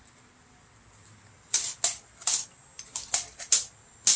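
Metal slotted spoon clinking against the side of a stainless steel pot while stirring noodle soup: about eight sharp clinks in the last three seconds, after a quiet first second and a half.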